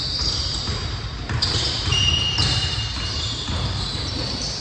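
Basketballs being dribbled, many quick overlapping bounces on a hard court.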